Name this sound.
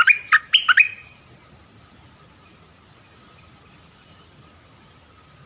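bulbul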